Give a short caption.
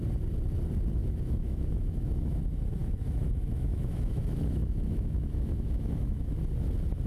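Touring motorcycle's engine running steadily at highway cruising speed, a low drone mixed with rushing air noise.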